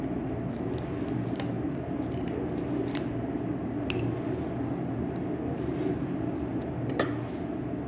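Thin plastic water bottle being handled, giving a few short crackles and clicks from the bottle and its cap, the loudest near the end. Under them runs a steady low hum.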